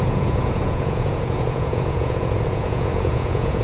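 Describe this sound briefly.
Motorcycle engine running at a steady pitch while riding through a flooded street, over a constant rush of tyres through water.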